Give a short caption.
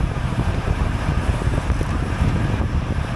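Wind buffeting the microphone of a GoPro carried on a racing bicycle at speed: a loud, steady low rumble.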